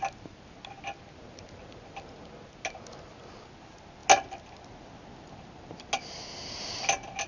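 Small metallic clicks and taps of an Allen key working the set screws at the base of a metal light pole, irregular, with one sharper click about halfway through and a brief rustle near the end.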